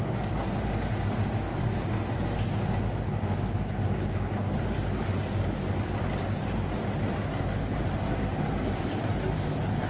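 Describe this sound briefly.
Steady wind buffeting the microphone over a low, continuous hum, with no distinct events.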